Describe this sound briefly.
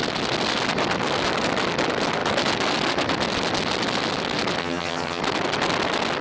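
Steady, loud running noise of a Czech Railways passenger train travelling at speed, heard from on board, with wind noise on the microphone.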